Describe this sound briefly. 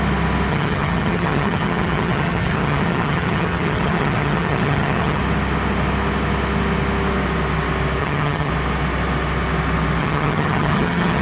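Steady engine drone of a mobile crane with a strong low hum.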